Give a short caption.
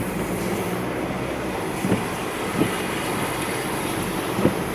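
Steady road and engine noise inside a car driving on a wet road, with windshield wipers sweeping.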